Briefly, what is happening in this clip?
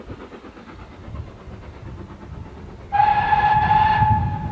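Steam locomotive BR Standard Class 2MT No. 78018 approaching with a train.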